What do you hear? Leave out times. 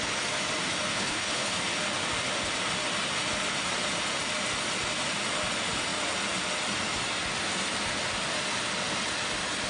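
Onefinity Elite Foreman CNC spindle driving a 1/4-inch compression bit through PVC sheet on a clearing pass: steady, loud cutting noise, with the dust-collection vacuum running.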